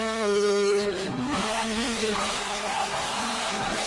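Jain monks chanting in long, sustained notes that glide slowly up and down in pitch, with a dip about one and a half seconds in.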